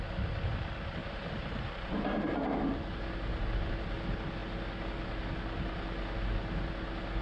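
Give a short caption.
Diesel engine of a flatbed tow truck running steadily.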